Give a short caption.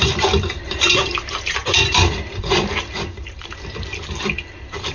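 Wire whisk scraping and stirring against a stainless steel mesh sieve as cooked vegetables and roasting juices are pushed through it.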